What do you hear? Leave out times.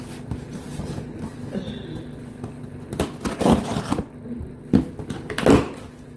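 Scissors snipping and slicing through packing tape on a cardboard box.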